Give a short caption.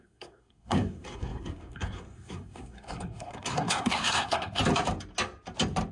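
Stanley screwdriver and a small motherboard screw clicking and scraping against metal as the screw is worked into a standoff in the case.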